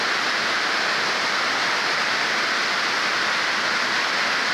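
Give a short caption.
Heavy rain falling, a loud, steady hiss that never lets up.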